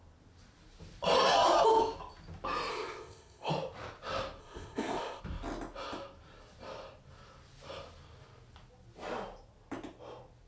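A man's wordless gasps and heavy breaths: one loud gasp about a second in, then a run of shorter gasps and breaths as he takes in his changed body.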